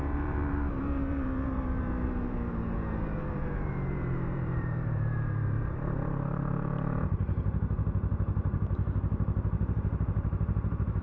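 Motorcycle engine winding down, its pitch falling steadily as the rider rolls off the throttle and slows. About seven seconds in, the bike comes to a stop and the engine settles into an evenly pulsing idle.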